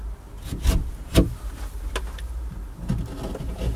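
Stanley knife blade scraping and cutting through plasterboard in short, sharp strokes, the clearest about one, one and a half and two seconds in.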